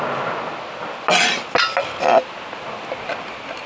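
Chef's knife on a wooden cutting board, dicing a yellow tomato: a sharp knock with a short scrape, two more quick knocks, then another brief scrape.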